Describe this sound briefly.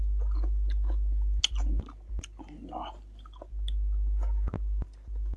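A man chewing food with his mouth close to the microphone, with short wet smacks and clicks throughout.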